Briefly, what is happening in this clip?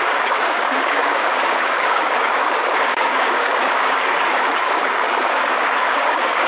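Small forest stream running over rocks in little cascades: a steady, even rush of water.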